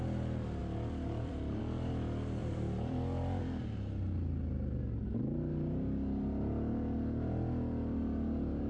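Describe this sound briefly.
A quad bike (ATV) engine under way as it is ridden, the revs rising and falling with the throttle.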